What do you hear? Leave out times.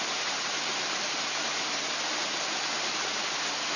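Steady rush of a tall waterfall pouring and splashing down a steep, tiered rock face, without change.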